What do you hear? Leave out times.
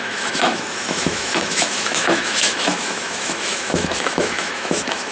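Screws being driven by hand with a screwdriver into the side flange of a roof vent fan.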